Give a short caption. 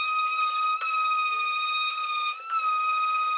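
Electric palm sander running on a wooden box with 120-grit paper, a steady high whine whose pitch sags briefly a few times.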